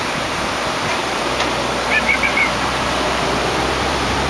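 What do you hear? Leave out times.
Steady outdoor background hiss.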